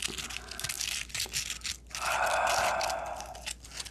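Crispy fried chicken skin crackling and crunching as it is pulled apart and bitten into: a run of sharp crackles, thickening into about a second and a half of dense crunching in the middle.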